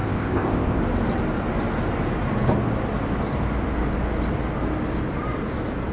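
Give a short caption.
Steady city street traffic noise, a continuous low rumble of motor vehicles running past.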